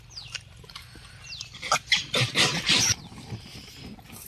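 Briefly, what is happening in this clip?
Gray langurs crowding around a feed sack: rustling, scuffling and clicks.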